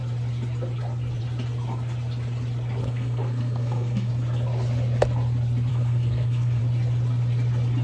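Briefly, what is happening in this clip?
Aquarium water system running: a steady low hum with water trickling and splashing into the tank.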